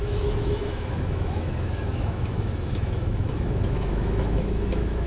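Motor vehicle engines and road noise in street traffic, a steady low rumble.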